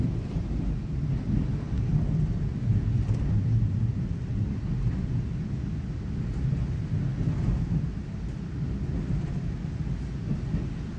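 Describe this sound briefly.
Steady low running rumble of a moving EMU900 electric multiple unit, heard from inside the passenger car: wheels on rails and running gear.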